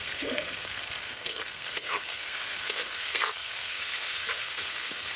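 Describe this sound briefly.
Sliced onions frying in hot oil in a kadai, with a steady sizzle. A spatula stirs and scrapes the pan now and then.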